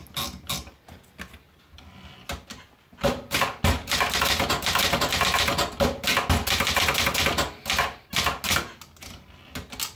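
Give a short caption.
Vendex 750 manual typebar typewriter. Scattered light clicks come first as a sheet of paper is fed in.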